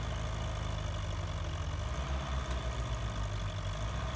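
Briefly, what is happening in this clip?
Belarus MTZ 820 tractor's four-cylinder diesel engine running under heavy load, blowing black smoke, while hauling a Kubota DC-105X combine harvester out of deep mud, with the combine's diesel also running.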